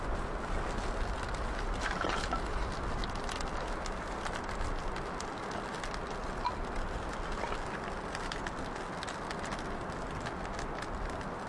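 Small campfire of split kindling crackling with scattered sharp pops as it catches, over a steady rushing background, with a louder knock of wood about two seconds in as sticks are laid on.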